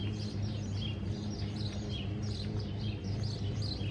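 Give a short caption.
Many small birds chirping rapidly and continuously, a dense chorus of short high calls, over a steady low hum and outdoor background noise.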